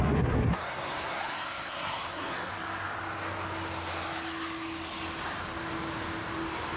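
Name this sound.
jet airliner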